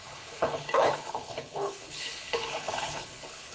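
Wooden slotted spoon stirring chunks of potato, tomato and onion paste in an aluminium pot, with about half a dozen irregular scrapes and knocks against the pot, over the sizzle of the vegetables frying in oil.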